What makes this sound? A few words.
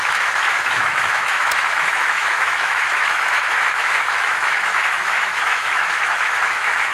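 applause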